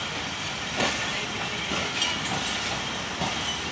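Passenger train running through a station, heard from inside a coach at an open window: a steady rumble of wheels on the track with a few sharp clicks as the wheels cross rail joints, the loudest about half a second in.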